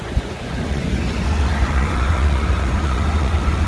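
Red pickup truck driving slowly on a dirt road, towing a small camper trailer: a steady low engine and road hum that grows louder about a second in.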